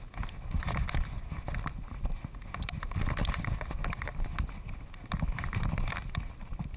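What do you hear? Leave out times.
Rumbling and bumping handling noise from a GoPro strapped to a dog's back as the dog moves over rock, with scattered knocks and a few sharp clicks.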